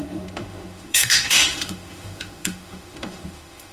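A can of sparkling yerba mate being opened: a click of the pull tab, then a sharp crack and a short hiss of escaping carbonation about one and a half seconds in, followed by a few faint clicks.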